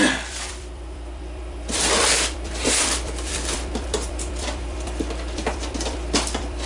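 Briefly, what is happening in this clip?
Packaging being handled.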